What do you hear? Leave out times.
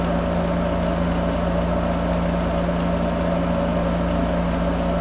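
Steady, unchanging low hum, with a fainter higher tone held above it.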